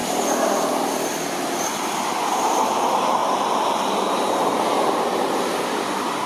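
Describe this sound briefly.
A distant engine passing by.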